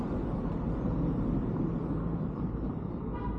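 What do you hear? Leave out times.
Busy street ambience.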